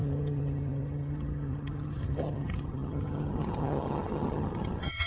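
Wind and road noise while riding a bicycle along a road with traffic, over a low steady hum. A bright ringing chime starts near the end.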